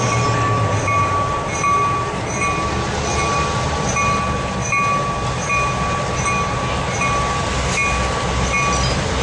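A bell ringing steadily at about two strokes a second, over the low rumble of an approaching EMD E5 diesel locomotive.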